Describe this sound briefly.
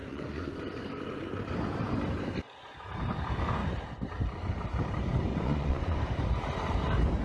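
Single-cylinder engine of a Yamaha XTZ Ténéré 250 motorcycle running steadily while riding, with wind rushing over the helmet-mounted microphone.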